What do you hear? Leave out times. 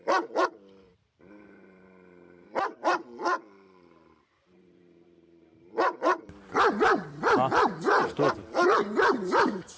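German shepherd barking.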